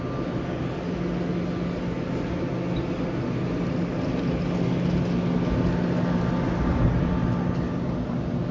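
Steady hum of a Kaohsiung MRT steel-wheel metro train standing at the platform with its doors open. A low drone runs under the general station noise.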